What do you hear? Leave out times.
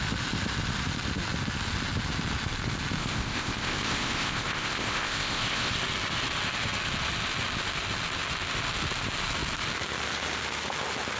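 Raw meat sizzling on a slate stone heated over a wood fire.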